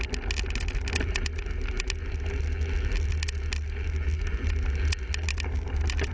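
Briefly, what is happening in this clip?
A single-speed cyclocross bike being ridden hard over rough ground: a steady low rumble from wind and jolting on the microphone, with a constant patter of rattles and clicks from the bike.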